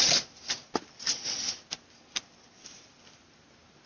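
Stack of trading cards handled in the fingers: a few soft clicks and brushes as the cards slide against each other in the first couple of seconds, then near silence.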